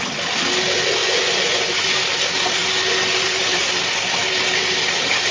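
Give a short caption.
Bathroom tap running steadily into a sink as an electric toothbrush head is rinsed under it.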